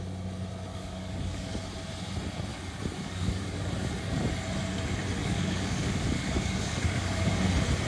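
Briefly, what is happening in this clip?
Kubota DC70G crawler combine harvester running under load while cutting and threshing rice: a steady diesel engine drone with the rattle of the cutter and threshing machinery.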